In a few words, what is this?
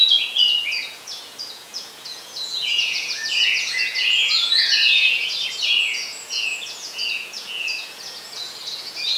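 songbirds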